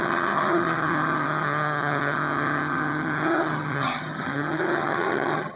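Fox-body Mustang's 5.0 V8 held at high revs during a burnout, its rear tyres spinning and smoking. The revs hold steady for about three seconds, drop around three and a half seconds in, then climb again.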